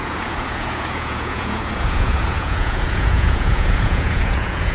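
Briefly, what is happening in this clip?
Open-air street ambience: a steady hiss of splashing fountain water and background traffic.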